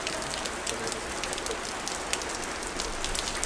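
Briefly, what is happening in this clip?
Heavy rain pouring onto a street: a steady hiss thick with the ticks of individual drops.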